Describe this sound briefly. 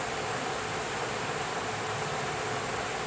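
Steady, even hiss of background noise with no distinct event: the noise floor of the narration recording.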